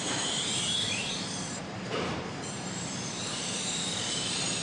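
Steel kitchen knife blade held against a rotating grinding wheel, a steady scraping hiss of the edge being ground, which cuts off abruptly near the end.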